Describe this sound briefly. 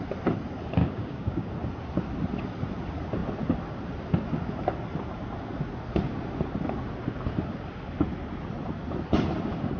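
Fireworks going off.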